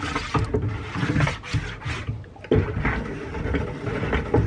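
Teff injera batter being stirred in a plastic bucket: the utensil scrapes and swishes through the batter against the bucket's sides in repeated, uneven strokes, with one sharp knock a little under three seconds in.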